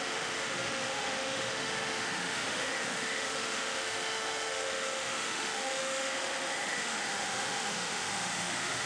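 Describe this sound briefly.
FPEC vacuum paddle blender running under power: its electric drive motors, gear reducers and chain drives to the twin paddle shafts make a steady mechanical hum with several held tones.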